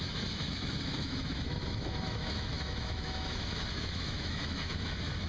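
Freight cars rolling past: steel wheels running on the rails in a steady, loud rumble with no breaks.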